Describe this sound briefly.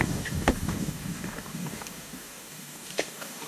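Canoe paddling: a wooden paddle dipping and pulling through choppy water beside the hull, with splashing and sloshing that swell with each stroke.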